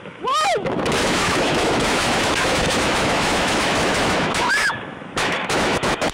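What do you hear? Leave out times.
Heavy close-range gunfire, including an AK-47 rifle, so loud that it overloads the recording.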